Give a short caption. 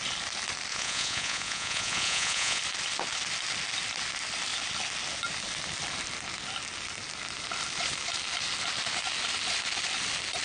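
Sirloin steak sizzling in a hot cast-iron skillet.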